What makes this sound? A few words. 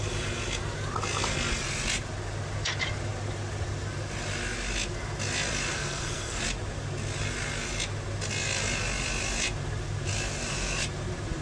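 rasping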